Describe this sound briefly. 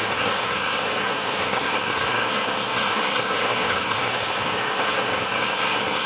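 Steady, even hiss of water jetting out of a spray nozzle in two opposed streams of fine mist.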